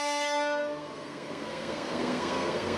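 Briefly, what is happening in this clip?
Mumbai AC local electric multiple unit train sounding two horn blasts.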